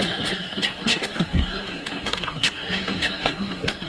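A pen writing on a small wooden ema plaque: faint, irregular small taps and scratches, with a thin high squeak from the pen tip.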